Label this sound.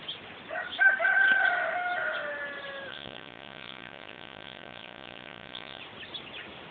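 rooster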